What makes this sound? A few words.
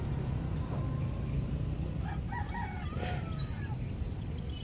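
rooster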